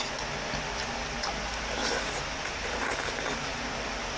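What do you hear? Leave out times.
Metal cutlery scraping and clicking against a bowl again and again as rice is scooped up, in short irregular strokes.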